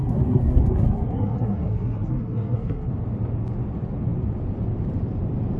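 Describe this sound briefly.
Car driving along a road, heard from inside the cabin: steady engine hum and road noise.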